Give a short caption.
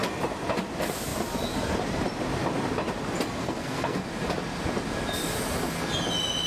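New York City Subway trains running over the tracks and switches: a loud steady rumble of steel wheels on rail with clicking over the joints.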